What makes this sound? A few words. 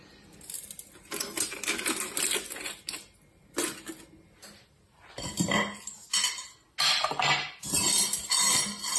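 metal scraps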